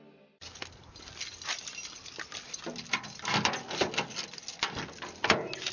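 A bunch of keys jangling in a hand, starting about half a second in, with quick clicks and rattles as the door of a Honda Civic coupe is unlocked and pulled open.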